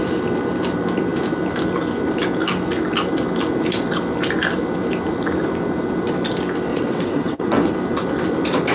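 A person chewing a mouthful of Trix cereal soaked in red wine, with many small mouth clicks. Two louder knocks come near the end.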